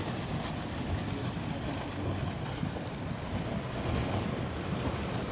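Wind buffeting the microphone: a steady rushing noise with an uneven low rumble.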